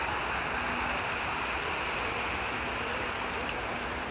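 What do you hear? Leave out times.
Steady rushing splash of a fountain's water jets falling into its pool.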